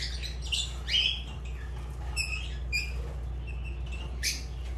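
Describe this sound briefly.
Fischer's lovebirds chattering with a near-continuous string of shrill, high-pitched chirps and squawks, over a steady low hum.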